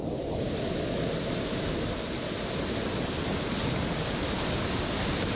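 Whitewater rapids of a river running at about 640 cfs, rushing and crashing around a kayak as it runs them. The sound is loud and steady, with a little more spray-like hiss from just after the start.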